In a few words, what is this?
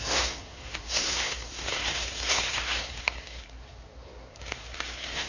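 footsteps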